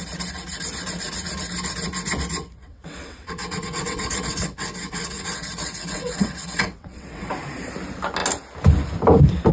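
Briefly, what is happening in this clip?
A diamond honing paddle rubbed back and forth along the steel bevel of a TwoCherries drawknife in quick, scratchy strokes, honing the edge to raise a burr during its first sharpening.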